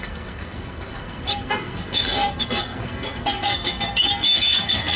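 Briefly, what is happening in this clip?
Tram wheels squealing on curved track as a Ganz articulated tram slowly hauls a new Siemens Combino NF12B tram, over a steady rolling rumble.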